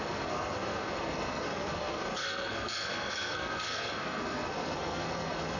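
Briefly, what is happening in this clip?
Clusters of sharp metal-on-metal clinks and taps, some with a brief ring, as a stamping die is handled and fastened in a vertical hydraulic press, over a steady mechanical hum.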